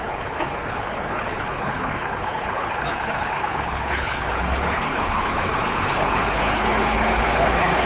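Busy street ambience with passers-by's voices. About halfway in, a heavy vehicle's low engine rumble comes in and grows louder.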